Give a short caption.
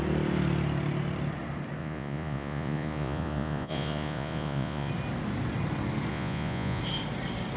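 Road traffic on a city street: steady engine and tyre noise.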